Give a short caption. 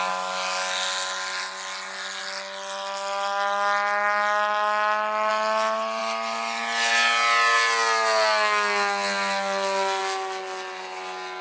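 Gasoline DLE-222 engine of a 44% Yak 54 giant-scale RC aerobatic plane running in flight.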